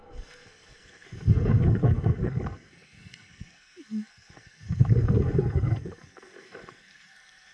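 Scuba diver's exhaled bubbles from the regulator, heard underwater: two rumbling, gurgling bursts of bubbles, each about a second long and about three and a half seconds apart, with faint clicks in between.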